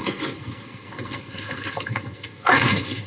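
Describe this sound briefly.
A few light clicks and knocks of plastic parts: a clock module being pressed back into a VW instrument cluster housing by hand.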